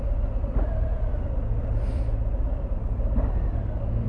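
Harley-Davidson Fat Bob's Milwaukee-Eight 107 V-twin idling at a stop, a steady low rumble, with a short hiss about two seconds in. Near the end the engine note begins to rise as the bike pulls away.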